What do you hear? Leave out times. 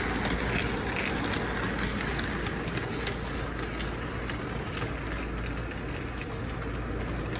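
Model intermodal train rolling past on its track.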